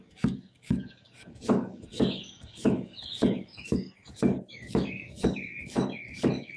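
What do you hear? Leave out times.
Cleaver chopping zucchini on a wooden cutting board.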